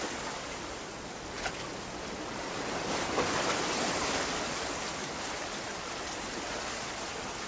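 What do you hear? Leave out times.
Sea waves washing ashore.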